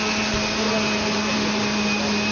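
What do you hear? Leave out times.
Electric blender switched on.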